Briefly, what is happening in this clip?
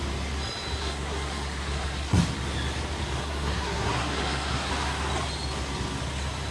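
Heavy construction machinery running with a steady low drone, broken by a few sharp knocks.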